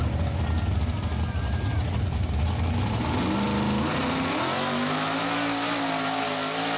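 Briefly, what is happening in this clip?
Mud-bog truck's engine revving hard.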